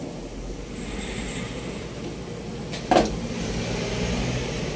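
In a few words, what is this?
boiling pot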